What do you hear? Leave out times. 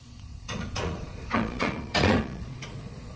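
Glass baking dish set down and slid onto the metal wire rack of an open oven: a run of clinks and scrapes.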